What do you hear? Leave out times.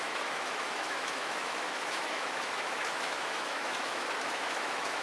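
Steady rain falling on a sago-palm thatch roof: an even hiss dotted with fine drop ticks, unchanging throughout.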